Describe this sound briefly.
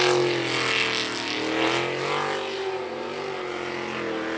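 Jet sprint boat's race engine running hard.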